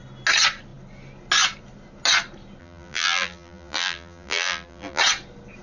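Steel spoon scraping and clinking against a plate as boiled macaroni is mixed, about nine short strokes roughly a second apart.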